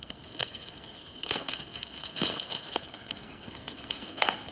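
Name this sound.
pigeon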